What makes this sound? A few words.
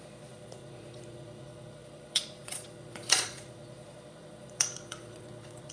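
kitchen utensil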